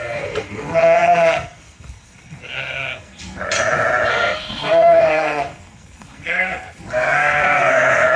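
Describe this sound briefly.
Ewes and lambs bleating in a shed, about eight calls one after another with short gaps, some long and wavering in pitch.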